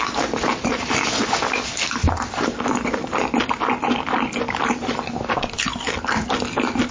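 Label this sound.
chewing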